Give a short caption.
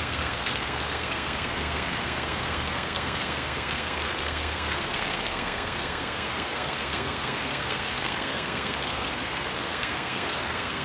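Steady rain falling on puddles and waterlogged ground.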